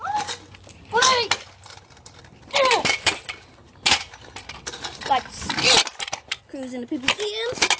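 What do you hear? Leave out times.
Voices calling out in short, unclear bursts on and off.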